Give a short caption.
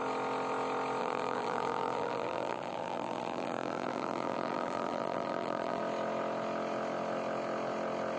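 K124A pump and its electric motor running steadily while pumping high fructose corn syrup: a steady mechanical hum made of many even tones.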